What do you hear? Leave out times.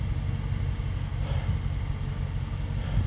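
Range Rover Sport's engine idling with a low, steady rumble.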